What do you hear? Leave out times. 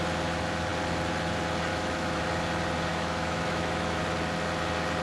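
Paramotor engine and propeller running steadily in flight, close to the microphone.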